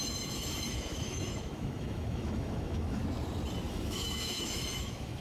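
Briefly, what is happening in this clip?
JR Kyushu 787 series electric train rolling slowly past with a low rumble, its wheels squealing against the rails.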